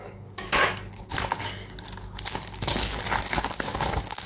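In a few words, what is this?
plastic packaging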